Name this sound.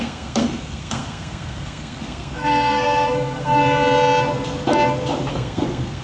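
train horn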